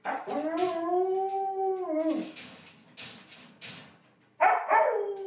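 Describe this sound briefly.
Siberian husky howling.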